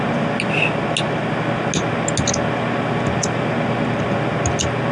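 Scattered computer keyboard and mouse clicks, about ten sharp single clicks at irregular intervals, with a few in quick succession about two seconds in.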